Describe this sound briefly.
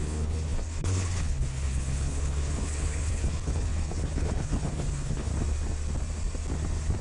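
BMW motorcycle engine running on the move, its pitch rising several times as it accelerates, with wind noise on the microphone throughout.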